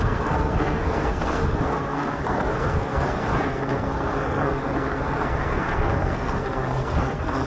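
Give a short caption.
Electric mountain bike being ridden on a gravel road: tyre noise and wind on the microphone.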